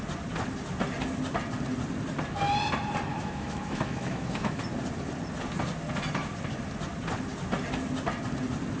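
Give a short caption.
Railway coaches passing close by, with a steady rumble and the wheels clicking over rail joints.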